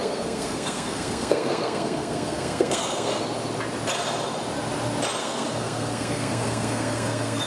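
Automatic rectangular duct production line running: a steady mechanical noise with sharp metal clanks about once a second, and a low hum setting in about five seconds in.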